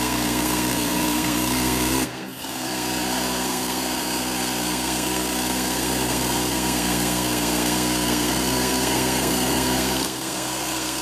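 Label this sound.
machine gun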